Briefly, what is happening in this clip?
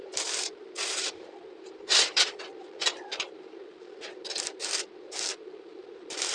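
Bent steel scroll pieces for a window grill being set down and shifted into place on a concrete floor inside a steel frame.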